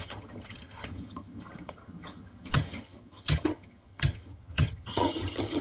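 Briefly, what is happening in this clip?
A hatchet chopping through a sheep's leg bones on a wooden board.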